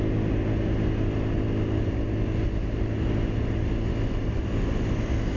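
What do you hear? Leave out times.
Motorstar Easyride 150N scooter's 150cc single-cylinder engine running at a steady high drone as it climbs a hill at about 73 km/h, with wind noise over the microphone. The engine holds its pitch on the climb without labouring.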